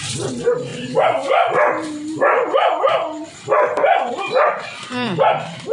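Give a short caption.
Small pet dogs barking and whining over and over, excited calls of dogs waiting to be fed.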